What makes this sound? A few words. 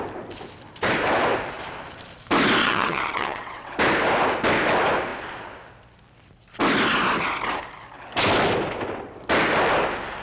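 gunshot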